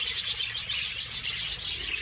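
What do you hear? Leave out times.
A large flock of budgerigars chattering and chirping without pause, many overlapping high calls blending into a steady din.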